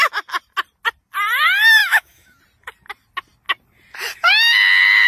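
A high-pitched voice wailing: a falling cry at the start, a rising-and-falling cry around one and a half seconds in, and a long, steady held cry near the end, with short sharp clicks in between.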